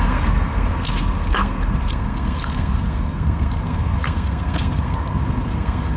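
A few faint, sharp clicks and ticks scattered over a few seconds, from a dachshund's claws on concrete as it steps and shifts its paws, over a low steady outdoor rumble.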